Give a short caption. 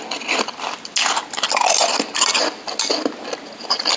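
A person chewing soft, snow-like white ice close to the microphone: a dense, irregular run of crisp crunches.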